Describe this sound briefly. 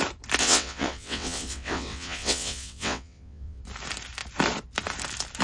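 Hands squishing, stretching and folding a purple jelly-icy hybrid slime, making a dense, irregular run of crackles and small bubble pops as trapped air bursts. A few brief silences break it up.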